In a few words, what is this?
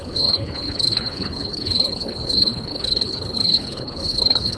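cricket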